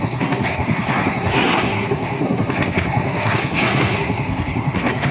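Water splashing as a scoop throws it out of a muddy ditch, in bursts about every two seconds, over the steady chugging of a small engine running.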